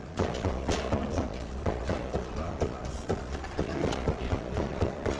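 Knives chopping cooked meat on a plastic cutting board: an uneven run of sharp knocks, about three a second.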